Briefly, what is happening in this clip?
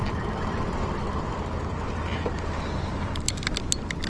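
Wind buffeting the microphone as a low, steady rumble while on the move.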